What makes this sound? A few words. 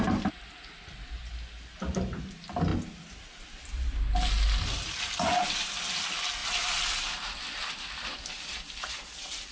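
frying pan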